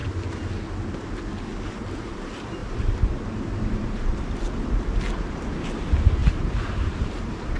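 Wind buffeting the microphone, a low rumble that swells for a moment near the end. Faint rustling of a canvas bee jacket as it is pulled on and its hood and veil are drawn over the head.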